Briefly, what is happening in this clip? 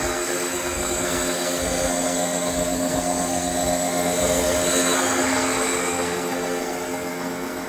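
Crown 1400-watt electric pressure washer running, its motor and pump humming steadily under the hiss of the high-pressure water spray.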